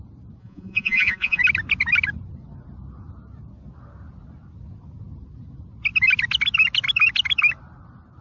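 Wild bulbul singing two quick phrases of rapid, sliding notes, one about half a second in and another about five and a half seconds in, each lasting about a second and a half.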